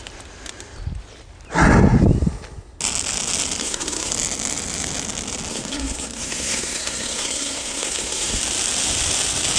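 Garden bonfire of brush and dried-out Christmas trees burning, giving a steady crackling hiss from about three seconds in. Before that, a brief loud rush of noise around two seconds in.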